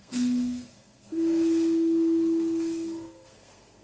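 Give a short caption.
Workout interval timer beeping.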